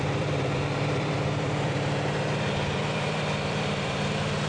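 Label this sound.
engine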